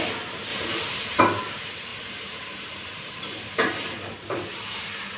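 A spoon stirring fenugreek leaves as they cook down in a steel pot, scraping and knocking against the metal a few times, the sharpest about a second in, over a steady hiss.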